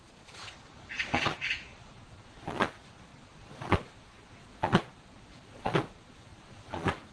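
Slow footsteps in slide slippers, a sharp slap about once a second for five steps, after a short scuffle near the start.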